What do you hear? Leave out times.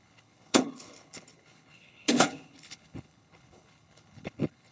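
Wire fencing clinking and rattling as it is handled.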